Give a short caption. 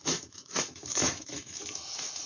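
Plastic stretch wrap crinkling and tearing as hands pick and pull at a wrapped cardboard box, with irregular sharp crackles throughout.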